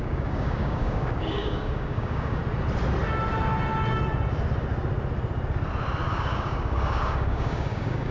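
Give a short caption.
KTM motorcycle running on the move, its engine rumble under steady road and wind noise. A few brief high-pitched tones sound over it now and then.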